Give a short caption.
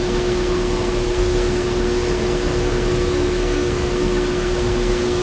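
A steady, unchanging mid-pitched electrical hum, one tone with a fainter higher one, over a constant low hiss.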